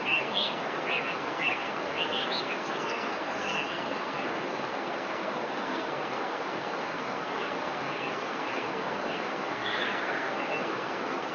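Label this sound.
water and birds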